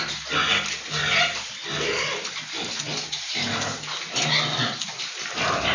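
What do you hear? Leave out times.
Domestic pig grunting over and over in short grunts as it feeds at a concrete trough.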